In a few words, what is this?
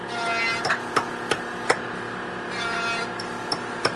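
hammering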